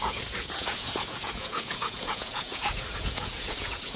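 Male Rottweiler panting quickly and evenly, several breaths a second.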